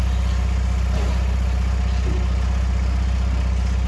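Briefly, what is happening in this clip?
Small air-cooled engine of a motorized calf cart idling steadily.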